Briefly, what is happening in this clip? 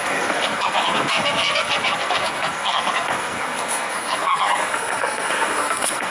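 A flock of waterfowl calling: several short, nasal calls come at irregular intervals over a steady background of flock noise.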